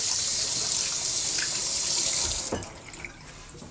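Kitchen faucet running in a steady stream while oily hands are rinsed under it, then shut off abruptly just under three seconds in.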